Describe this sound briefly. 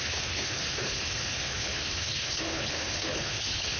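Bacon sizzling steadily on a barbecue, with occasional sharp pops.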